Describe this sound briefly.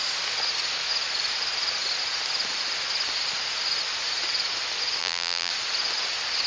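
Field insects trilling: a steady, high-pitched chorus that runs on without a break, over a constant background hiss.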